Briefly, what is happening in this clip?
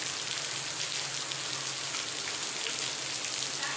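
Heavy rain pouring onto a paved yard, a steady hiss of splashing drops. A few brief pitched calls rise over it.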